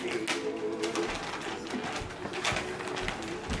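A low, steady cooing hum for about the first second, then irregular crinkling and rustling of wrapping paper as gifts are unwrapped.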